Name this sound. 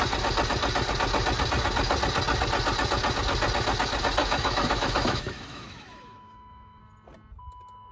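engine starter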